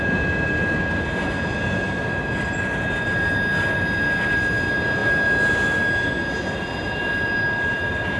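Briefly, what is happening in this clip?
Loaded freight cars rolling past on a curve: a steady rumble of steel wheels on rail.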